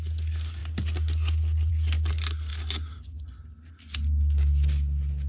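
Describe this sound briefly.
Crackling, tearing and snapping of 3D puzzle pieces being pressed out of their foam-board sheets, many quick clicks in a row.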